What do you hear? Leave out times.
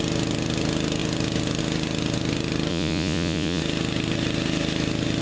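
Bolens riding lawn tractor with a 13.5 hp Briggs & Stratton engine, running steadily while it drives and mows.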